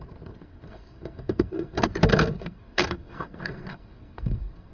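Plastic clicks, knocks and rattles as the cabin air filter access cover behind a Lexus GX460's glove box is unclipped and pulled free, with a cluster of clicks about two seconds in and a sharp snap about three seconds in.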